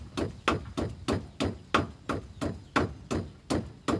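Long kitchen knife chopping steadily on a round wooden chopping block, about three strokes a second, mincing grilled dried fish fine; the strokes grow weaker near the end.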